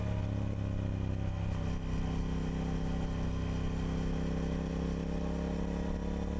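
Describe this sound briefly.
Triumph Speed Twin 1200's parallel-twin engine through its stock exhaust, heard from on the moving bike.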